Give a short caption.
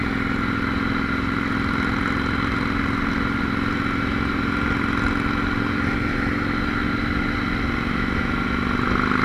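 Harley-Davidson Street 500's V-twin engine running under way, heard from a helmet chin camera with steady wind rush.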